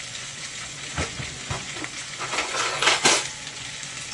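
Glass clip-top jar being handled and its wire-bail lid unclasped: two light knocks, then a louder clatter of glass and metal about three seconds in.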